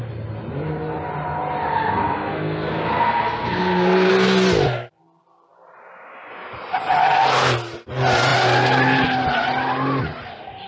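Porsche 911 GTS (992) turbocharged three-litre flat-six with its sports exhaust, driven hard on a race track: the engine note rises as the car accelerates, then cuts off abruptly about four and a half seconds in. A second run builds up, with a surge of rushing noise as the car goes by, and the engine note fades out near the end.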